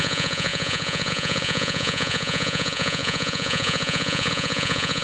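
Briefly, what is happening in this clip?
Small air-cooled engine running steadily, belt-driving a water pump. The engine is leaking at the head gasket and has lost compression.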